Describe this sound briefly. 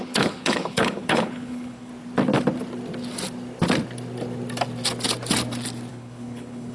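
Hand tools tapping and knocking on a plywood board while old staples are worked out.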